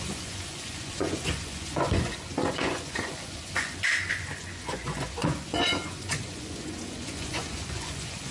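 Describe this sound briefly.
Diced vegetables sizzling steadily in a frying pan.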